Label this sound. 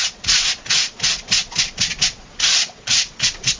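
hand brushing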